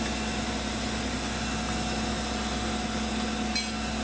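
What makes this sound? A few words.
boat engine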